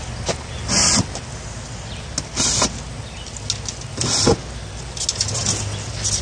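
Carbon arrows being pulled one after another out of a duct-tape-wrapped target block: three short scraping pulls about a second and a half apart, the first ending in a sharp pop, followed by a few lighter clicks.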